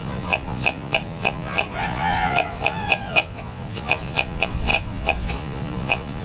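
Kitchen knife chopping carrot on a wooden cutting board: sharp, irregular knocks of the blade on the wood, about two or three a second. A drawn-out call sounds in the background from about one and a half to three seconds in.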